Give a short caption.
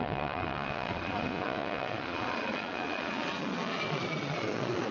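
Jet airliner's twin engines at takeoff thrust as it climbs out and passes overhead.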